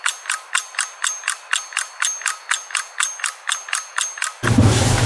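Sharp, evenly spaced mechanical clicking, about three clicks a second, which stops abruptly near the end and leaves a low room hum.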